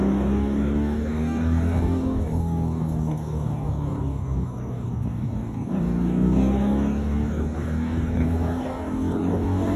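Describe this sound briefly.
Honda Magna VF750C's V4 engine pulling the bike along, its pitch rising under throttle and falling off again several times in a row.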